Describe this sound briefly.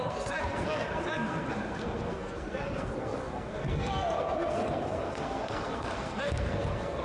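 Voices calling out in a large hall.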